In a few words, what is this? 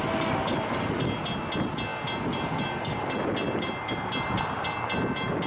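crossing bell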